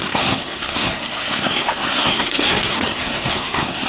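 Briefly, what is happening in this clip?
Nylon fabric of a Pomoly LEO 2 hot tent's door rustling as it is handled and opened.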